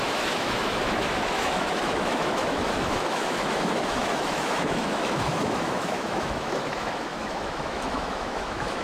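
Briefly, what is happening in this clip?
Moving creek water rushing around a kayak on a flowing desert river.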